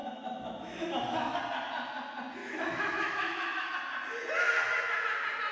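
Laughter running for several seconds, louder and higher in pitch toward the end, then cutting off.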